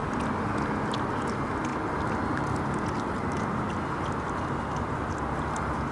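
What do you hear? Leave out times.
Red fox licking and chewing raw egg off a bare hand: a scatter of small wet clicks and smacks over a steady background hiss.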